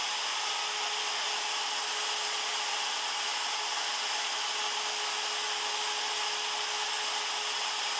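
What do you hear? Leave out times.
Compact trim router running at full speed.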